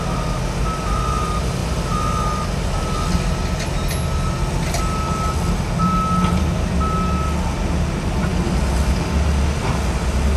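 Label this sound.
backup alarm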